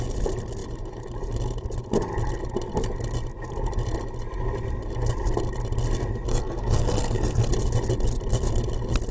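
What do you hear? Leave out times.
Wind rumbling on the microphone of a bike-mounted camera, with the crunch and rattle of a mountain bike rolling over a gravel and dirt track and many small knocks from the bumps.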